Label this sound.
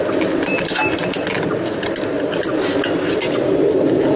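brake spring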